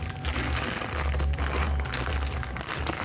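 Plastic packaging crinkling and rustling as parts are handled, with a sharp click about two and a half seconds in.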